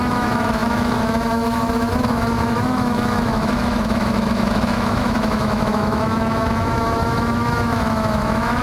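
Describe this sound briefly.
MJX Bugs 3 quadcopter's four brushless motors and propellers whining steadily in flight, heard from the camera on board, the pitch dipping and rising briefly a few times as the throttle changes.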